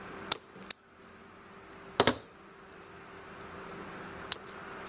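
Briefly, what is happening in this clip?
About six sharp metallic clicks from handling an Irwin self-adjusting wire stripper.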